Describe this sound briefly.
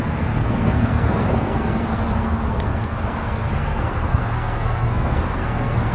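Steady road traffic: a continuous rush of passing cars and trucks, with low engine hums that swell and fade as vehicles go by.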